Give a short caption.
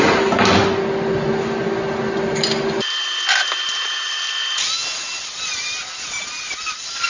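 Electric angle grinder grinding down the edge of a thick steel patch panel: a loud, rough grinding with a whine that wavers as the disc bites and eases.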